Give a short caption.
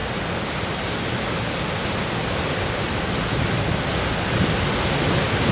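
Heavy storm surf on Lake Superior during a winter storm.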